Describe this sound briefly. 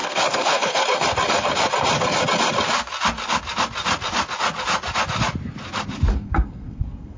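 Scattered knocks and clicks of utensils on a wooden table.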